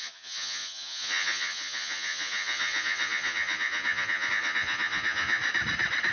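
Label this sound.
steam engine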